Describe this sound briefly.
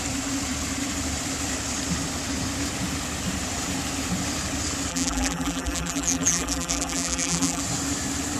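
A steady mechanical hum over a constant hiss.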